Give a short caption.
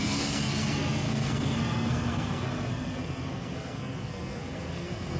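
Urban street traffic, with motorcycles and cars passing.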